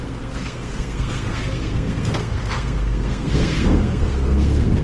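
Low rumble of handling noise on the microphone of a handheld camera carried while walking, growing stronger about three and a half seconds in.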